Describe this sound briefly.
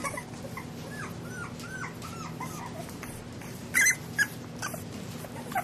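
English bulldog puppies whimpering.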